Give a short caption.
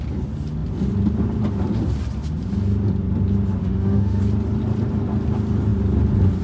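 Ford Ranger Raptor's 2.0-litre EcoBlue twin-turbo four-cylinder diesel working hard as the pickup is driven in slides on snow. The engine note falls and climbs again several times.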